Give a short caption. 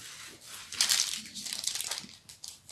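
Plastic packaging crinkling in irregular bursts as it is handled.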